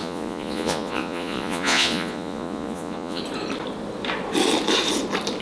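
Wet eating sounds of a person biting and chewing boiled black chicken dipped in a runny sauce. There are a few short squishy, slurping mouth noises, with a cluster of them near the end.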